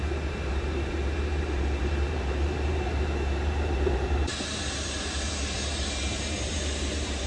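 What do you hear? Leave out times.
Loud, steady jet-turbine whine and low rumble of aircraft on an airport apron, with abrupt shifts in tone several times where the footage cuts.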